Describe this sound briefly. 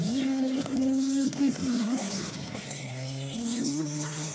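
Drag-racing cars launching and accelerating hard down the strip, engines climbing in pitch and dropping back at gear changes several times.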